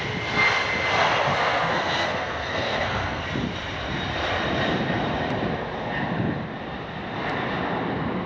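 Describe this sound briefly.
Boeing 767 freighter's twin jet engines at takeoff thrust, through the takeoff roll, lift-off and climb-out.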